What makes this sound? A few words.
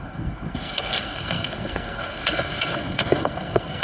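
frying food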